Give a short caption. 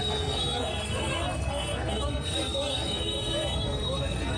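Dense crowd chatter on a busy street.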